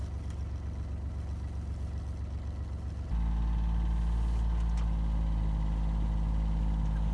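Farm utility buggy's engine running steadily, heard from inside its cab. About three seconds in it turns abruptly louder and deeper and holds there as the buggy drives along, with a few light clicks near the end.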